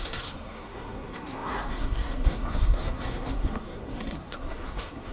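A metro ticket vending machine at work, with many quick metallic clicks and clinks as it handles payment and issues a ticket, over the low rumble of the station.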